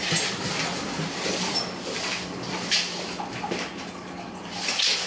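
Scattered short rustles and scrapes of handling and writing on plastic sheeting over a countertop, over a faint steady low hum.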